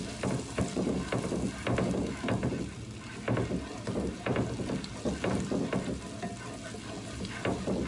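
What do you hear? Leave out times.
Butter melting and sizzling in a hot skillet, with frequent irregular scrapes and taps of a utensil stirring it around the pan.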